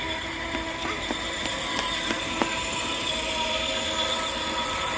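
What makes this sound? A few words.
child voice, drone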